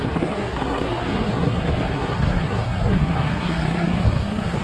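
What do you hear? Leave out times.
Heavy rain pouring steadily onto the street and the shop awnings.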